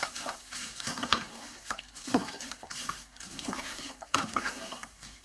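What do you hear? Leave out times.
Wooden spoon stirring chopped cauliflower leaves through a thick onion and spice paste in a stainless steel pot, with irregular scrapes and knocks against the pot's sides and bottom.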